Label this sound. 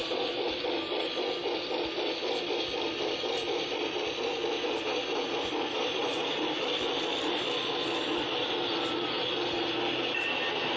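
machine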